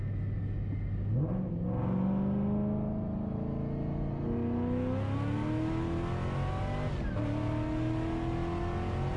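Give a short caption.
Ford Shelby GT500's 5.4-litre V8 under hard acceleration at wide-open throttle, heard from inside the cabin. The engine note climbs steadily through the revs, and its pitch drops sharply at each of several gear changes.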